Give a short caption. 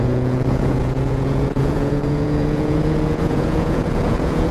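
Suzuki GSX-R 1000 K9 inline-four with an Akrapovic exhaust, ridden in traffic.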